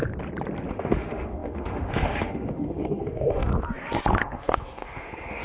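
Muffled underwater rumble and bubbling from the churned water of a waterfall plunge pool, heard through a GoPro's waterproof housing, with a few knocks about three and a half seconds in. Just before the end the camera breaks the surface and the hiss of splashing water returns.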